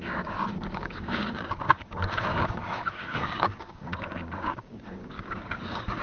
'playing' fallen trees below chasseline - KODAMA session
Improvisation on contact-microphoned falled trees below the village of Chasseline, France - during KODAMA residency August 2009